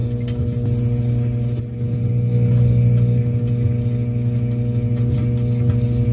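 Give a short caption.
Microwave oven running with a steady low electrical hum, with a plasma ball inside.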